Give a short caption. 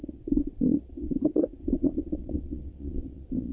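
Bowel sounds of a full stomach heard through a Littmann stethoscope: irregular low gurgles and clicks.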